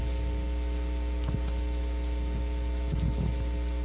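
Steady electrical mains hum, with a few faint soft knocks and rustles about a second and a half and three seconds in as a Bible is handled at the table.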